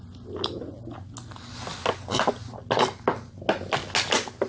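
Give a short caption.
A person eating a burger close to the microphone, with chewing and biting.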